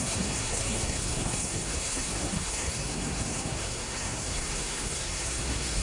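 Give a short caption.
Steady rushing noise of heavy rain and floodwater.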